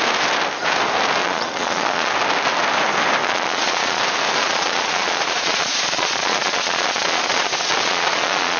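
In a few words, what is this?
wind noise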